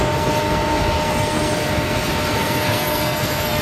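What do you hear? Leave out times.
N scale model train passing: a lash-up of several diesel locomotives hauling double-stack container cars.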